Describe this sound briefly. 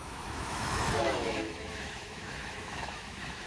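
Passenger train passing through a station at speed.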